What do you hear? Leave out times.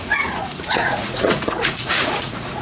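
Labrador retriever puppy whimpering in a few short, high whines, with scattered clicks of claws on a tiled floor.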